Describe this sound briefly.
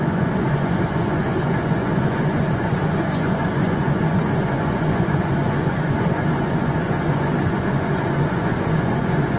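FQ-A slitter-rewinder running at a steady speed, slitting plastic film and winding it onto rewind rolls: an even machine hum with a low drone and several fixed tones above it.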